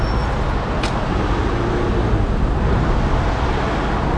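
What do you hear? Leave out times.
Steady road traffic at a city street junction, cars and a van driving through.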